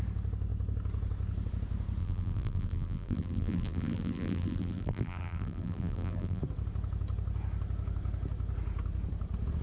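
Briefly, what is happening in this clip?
CFMoto 850 XC ATV's V-twin engine revving as its wheels spin in deep snow, the machine stuck.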